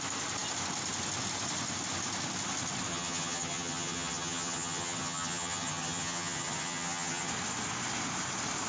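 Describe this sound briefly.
Compact tracked rice combine harvester running steadily under load as it cuts and threshes standing rice: its engine and threshing mechanism make an even, unbroken mechanical noise.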